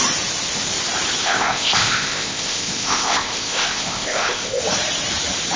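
Oxy-fuel gas cutting torch hissing steadily as its flame cuts through a rusted nut on a railway brake part, louder for a brief moment at the start.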